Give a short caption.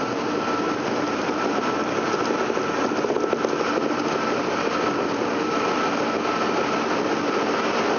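Interior running sound of a JR 203 series electric train at speed: a steady rumble of wheels and running gear.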